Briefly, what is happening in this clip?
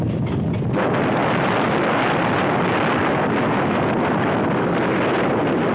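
Wind rushing over the microphone, which is held out of a moving electric multiple unit (EMU) local train, mixed with the train's running noise on the track.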